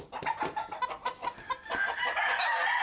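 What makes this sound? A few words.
rooster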